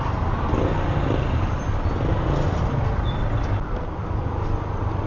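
Motorcycle being ridden through street traffic: its engine running steadily under a continuous low rumble of road and wind noise.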